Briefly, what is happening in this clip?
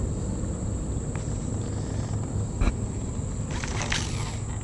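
A steady low rumble with a thin, high, insect-like drone over it, and a few light clicks from a baitcasting fishing reel being worked.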